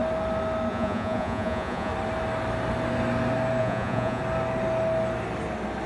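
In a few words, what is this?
carpet washer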